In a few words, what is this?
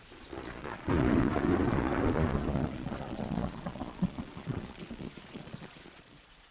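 thunder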